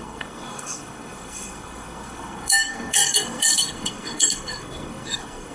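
A metal spoon clinking against a ceramic bowl: about five sharp, briefly ringing clinks close together starting about two and a half seconds in, and one faint click near the end.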